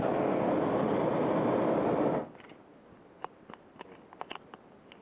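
Hot-air balloon propane burner firing in one loud blast of a little over two seconds, starting and cutting off abruptly. Several short, sharp clicks follow.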